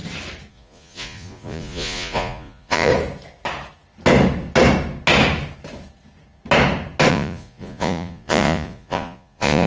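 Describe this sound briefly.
A medium-sized bushcraft knife chopping into a tree branch laid across a wooden stump.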